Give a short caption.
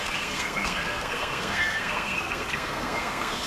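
River water flowing over a stony riverbed, a steady rush, with short high-pitched tones scattered over it.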